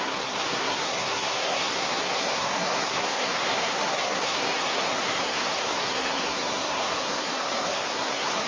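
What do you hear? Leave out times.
Creek cascading over a waterfall and rapids.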